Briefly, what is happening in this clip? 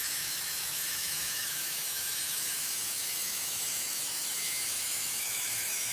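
Handheld angle grinder with a cutting disc cutting through a bicycle frame tube: a loud, harsh grinding noise over a high motor whine.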